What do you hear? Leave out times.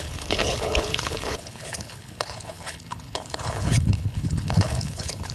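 Pieces of fried pangas fish lifted out of hot mustard oil in a metal kadai: the oil sizzles while a metal spatula scrapes and clicks against the pan.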